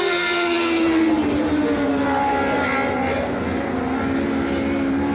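Lightning sprint race cars running on a dirt oval, one high-revving engine note sliding slowly lower in pitch.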